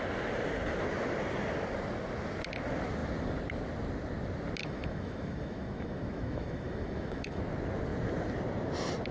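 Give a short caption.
Ocean surf washing against a rocky shore, with wind on the microphone: a steady rushing noise.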